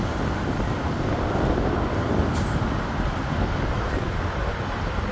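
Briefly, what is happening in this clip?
Steady rumble of a departing jet's engines fading into the distance, mixed with road traffic.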